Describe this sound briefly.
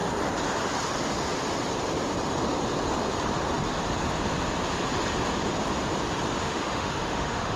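Ocean waves breaking and washing up the shore.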